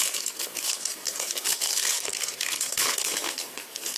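Foil trading-card sachet being torn open by hand, its wrapper crinkling and crackling in an irregular flurry, with louder bursts about two and three seconds in.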